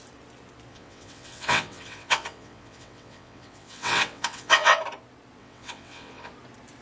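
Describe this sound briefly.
Kitchen knife chopping scallions on a cutting board: clusters of sharp knocks on the board, coming in short runs with pauses between.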